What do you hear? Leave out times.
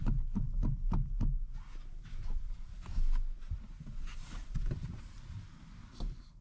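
A series of knocks, thumps and rustling as a person climbs into a pickup's camper-shell bed over the tailgate and shifts gear around.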